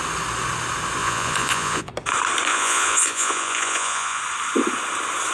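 Handling noise from a phone camera being moved and set to an optic's eyepiece: several sharp clicks and knocks in the middle, the loudest about three seconds in, with a brief cut-out just before, over a steady hiss.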